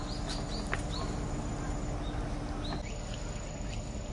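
Short, high chirps from small birds, repeated several times over the first three seconds, over a steady outdoor background hiss, with one faint click about a second in.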